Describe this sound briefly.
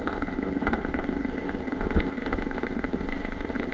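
Kron XC 500 hardtail mountain bike riding down a dirt forest trail: a steady rumble and rattle of tyres and frame on the ground, with scattered sharp knocks and clatters as it goes over bumps.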